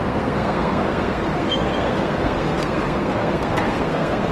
Milan, Centrale train station, main hall - stroll around main hall
the volume of the Central train station is tremendous. lots of space to be filled with sounds. very interesting sonic experience.
8 September 2014, 15:12